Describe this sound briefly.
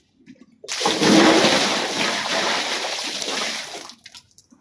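A floor squeegee is pushed across a soapy, wet rug in a few short swishing strokes.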